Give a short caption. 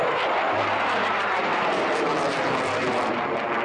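Twin jet engines of a Dassault Rafale fighter, two Snecma M88 turbofans, running loud through a display flight, with a sweeping rush as the jet passes.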